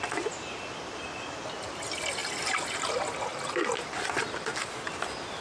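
Water poured from a plastic drinking bottle into a small metal pot on a camp stove, filling it for coffee. There are a few clicks near the start, the pour runs for about two seconds, and a few short knocks follow about three and a half seconds in.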